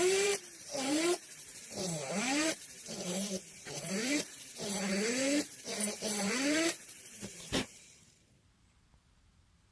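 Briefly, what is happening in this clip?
Hand-held rotary tool with a small bit drilling small holes into the aluminium wall of a Piaggio Ciao crankcase, to give the filler something to grip.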